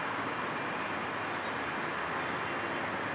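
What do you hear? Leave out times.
Steady road traffic noise of cars on a busy multi-lane road, heard from a moving car.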